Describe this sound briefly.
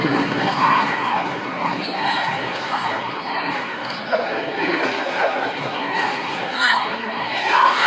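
Girls' basketball game in a gym.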